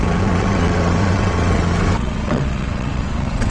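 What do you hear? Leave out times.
A small engine running steadily, a constant low hum, with a few light knocks.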